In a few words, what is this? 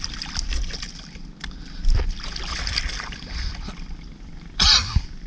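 hammer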